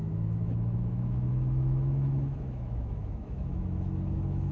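Toyota Tacoma's engine pulling, its pitch rising slightly, easing off about two and a half seconds in and picking up again about a second later. Under it is a steady rush of wind and road noise heard inside the cab with the window down, loud enough to cover any tire noise from the Goodyear Wrangler DuraTrac tires.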